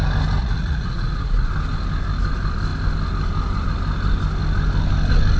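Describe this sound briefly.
Pickup truck engine idling steadily.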